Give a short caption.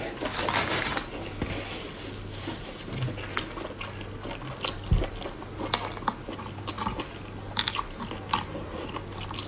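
A person biting and chewing spicy squid.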